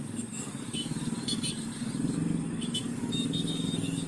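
Small motorcycle engines running steadily in busy road traffic.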